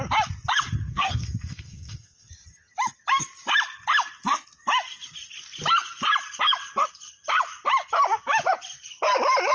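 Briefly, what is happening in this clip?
Several dogs barking and yipping in rapid, high-pitched, excited bursts as they dig into a burrow after a snake.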